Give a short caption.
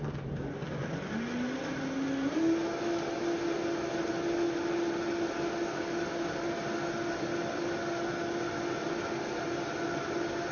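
Vitamix blender running on a thick green smoothie.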